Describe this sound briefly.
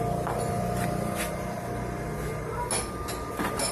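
Hand hammer striking a chisel to chip concrete at the foot of a wall, for setting a folding garage door frame.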